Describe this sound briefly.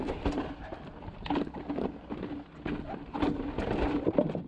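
Mountain bike on a rough trail: tyre and riding noise with rattling and knocks from the bike.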